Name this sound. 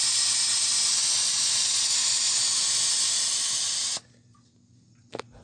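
compressed air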